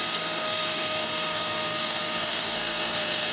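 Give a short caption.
Air ratchet running continuously with a steady hiss of exhaust air and a faint whine that sinks slowly in pitch, backing out an AC compressor mounting bolt.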